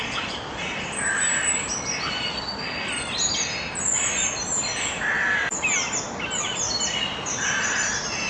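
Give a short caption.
Woodland birdsong chorus: many birds chirping and whistling in quick high calls.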